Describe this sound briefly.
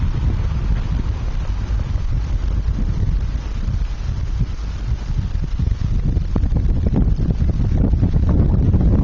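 Wind buffeting the camera microphone.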